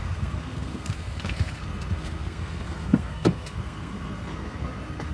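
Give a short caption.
Pickup truck's driver door unlatching and opening.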